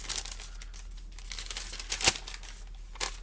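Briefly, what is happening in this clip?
Paper rustling and crinkling as a folded sheet is handled and unfolded.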